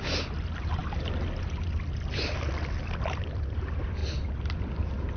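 Steady rush of churning river water at the bank under a low wind rumble on the microphone, with a few brief rustles about a half, two and a half and four and a half seconds in.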